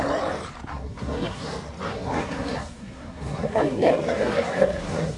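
Two Rottweilers growling as they scuffle over a bone, in uneven bouts that are loudest about three and a half to four and a half seconds in.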